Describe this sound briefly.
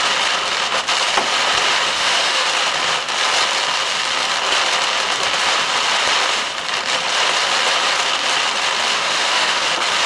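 Cloudburst rain pelting the car's roof and windscreen, heard from inside the cabin: a loud, dense patter of countless small impacts that keeps up without a break.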